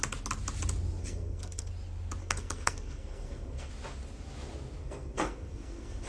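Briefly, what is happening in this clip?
Typing on a computer keyboard.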